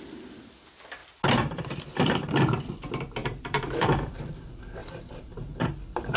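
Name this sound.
plastic containers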